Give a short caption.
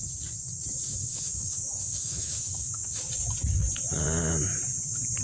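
Steady, high-pitched chorus of insects in the surrounding vegetation.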